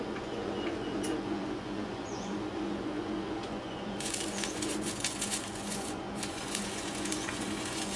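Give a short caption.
Steady electrical hum of an electric melting furnace.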